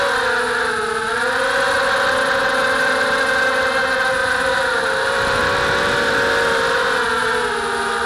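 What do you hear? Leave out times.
Brushless motors and propellers of a 250-size FPV racing quadcopter, heard close up from its onboard camera: a steady whine of several stacked tones that drifts slightly up and down in pitch with the throttle.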